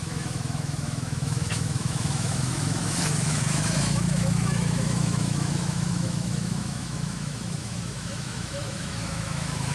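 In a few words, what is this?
motor vehicle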